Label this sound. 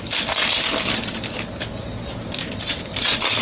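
card pack wrapper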